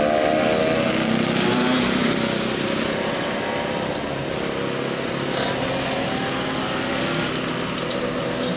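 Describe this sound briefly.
Vespa scooter engine running under way, heard from the rider's seat with wind rush on the microphone.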